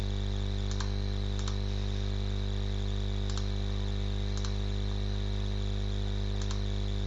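Steady electrical hum from the recording setup, with a handful of faint, sharp computer mouse clicks spread through it.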